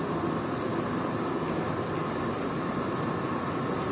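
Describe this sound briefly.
Carpet-washing equipment running steadily, a continuous machine noise with water spraying across a soaked rug.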